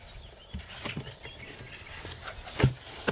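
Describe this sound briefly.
Handling noise as white foam packing blocks are pulled off the plastic hull of a Boatman Actor bait boat and the boat is set down on its box: irregular rubbing, scraping and short knocks.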